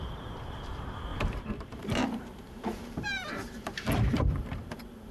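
Wooden double door being pulled open, with knocks and a heavy thump that are loudest about four seconds in. About a second before, a single short high-pitched cry.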